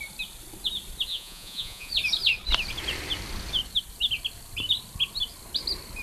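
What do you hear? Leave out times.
A brood of newly hatched chicken chicks peeping.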